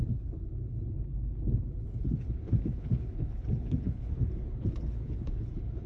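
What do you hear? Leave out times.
Vehicle cabin noise from driving on a snow-covered track.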